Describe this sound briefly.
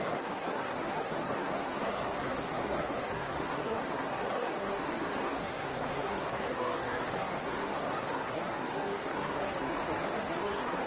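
Steady rush of a shallow, rocky river running over riffles.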